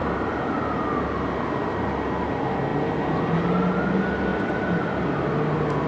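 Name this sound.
siren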